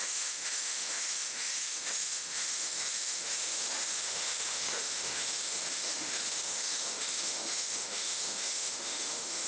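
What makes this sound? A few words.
steam locomotive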